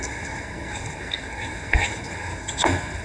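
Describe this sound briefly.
A few sharp computer mouse clicks.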